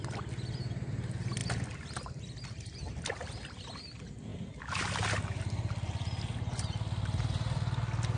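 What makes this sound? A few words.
motor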